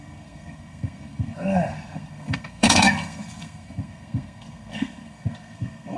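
A man strains through a dumbbell press with a short grunt, then a sudden loud clatter about three seconds in as he drops the dumbbells. A short rising-and-falling vocal sound comes near the end.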